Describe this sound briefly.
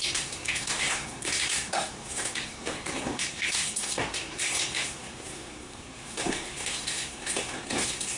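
Small plastic bag of glitter crinkling and crackling in the fingers as it is worked at to get it open.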